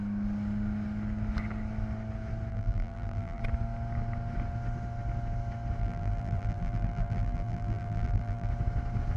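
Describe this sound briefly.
Motorboat engine throttling up to pull a water skier up out of the water.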